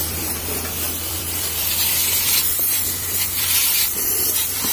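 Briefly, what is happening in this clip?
Pressure washer jet spraying water onto a car's bodywork and wheel, a steady loud hiss of spray.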